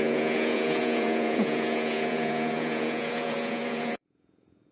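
A fishing boat's engine running steadily under way, with a broad rush of wind and water over it. The sound cuts off abruptly about four seconds in, leaving only a faint low hum.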